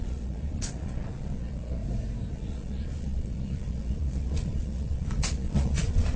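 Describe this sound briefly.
Running noise inside a BR 429.1 (Stadler FLIRT) electric multiple unit at speed.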